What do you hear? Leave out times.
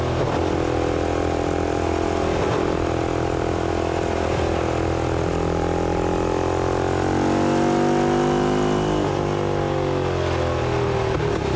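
Ducati 450 single-cylinder four-stroke racing engine under hard acceleration, its note rising in pitch with sudden drops at the upshifts.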